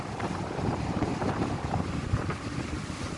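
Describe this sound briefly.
Gale-force wind buffeting the microphone in irregular gusts, over the steady rush of a rough sea, on the open deck of a ferry under way.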